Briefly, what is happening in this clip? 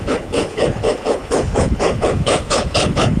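Steam locomotive working a train.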